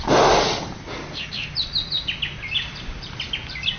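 A water buffalo's short, breathy exhalation close to the microphone about half a second in. After it, birds chirp faintly with a run of short, quick, high notes.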